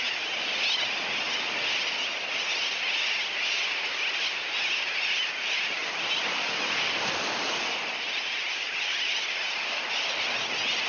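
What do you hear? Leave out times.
A tern colony calling: many birds at once in a dense, steady chatter.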